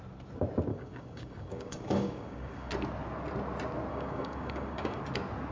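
Hand packing ground sausage meat into a stainless steel LEM sausage stuffer canister, with a few sharp knocks against the metal, the loudest about two seconds in. A low steady background noise follows in the second half.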